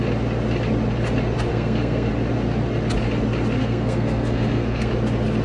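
Window air conditioner running with a steady low hum and rushing air, with faint scattered ticks over it.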